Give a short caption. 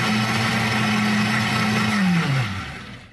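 Countertop blender's motor running on a jar of thick strawberry-banana smoothie.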